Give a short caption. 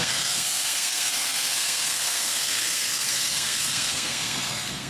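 GWR King class steam locomotive No. 6023 "King Edward II" blowing steam from its cylinder drain cocks.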